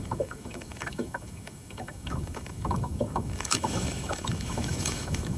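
Small waves lapping and slapping against the hull of a small boat, with wind rumbling on the microphone; a single sharp knock about three and a half seconds in.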